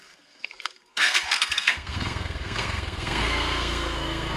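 A small motorcycle engine is cranked over for under a second and catches about one and a half seconds in. It revs up once, then settles into a steady run.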